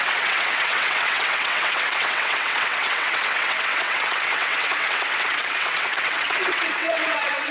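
Audience applauding, the clapping slowly dying down, with a voice starting up again near the end.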